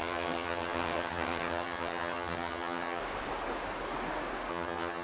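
Steady rush of whitewater pouring over and around boulders in a shallow river rapid.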